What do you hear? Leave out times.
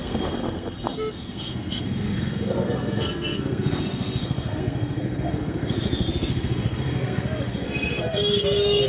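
Riding on a motorbike in road traffic: a steady rumble of the engine and wind, with vehicle horns beeping several times.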